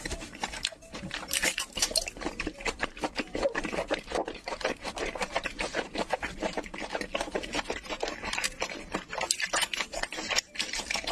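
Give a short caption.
Close-miked chewing and mouth sounds of a person eating red-sauced seafood and mushrooms, a dense run of small wet clicks and smacks.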